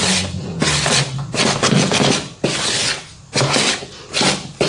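A spatula folding and scraping thick cake batter around a plastic mixing bowl, in a series of short rubbing, swishing strokes.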